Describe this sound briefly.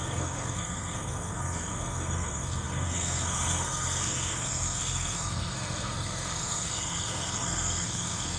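Cutting torch hissing steadily as it cuts metal, over a steady low engine hum.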